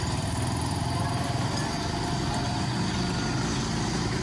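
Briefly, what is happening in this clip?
An engine running steadily.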